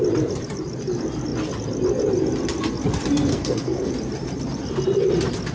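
Domestic pigeons cooing in a loft, low repeated coos loudest near the end, with a few sharp clicks and rustles among them.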